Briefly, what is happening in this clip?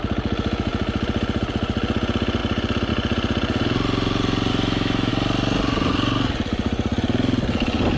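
KTM dirt bike engine running while the bike is ridden, the revs rising and falling over and over with the throttle.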